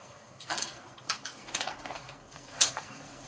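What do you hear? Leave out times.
A person moving about and handling things: about five scattered knocks and clicks.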